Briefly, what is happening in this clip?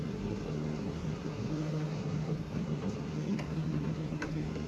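Engine of a small fishing boat running steadily while the boat is under way.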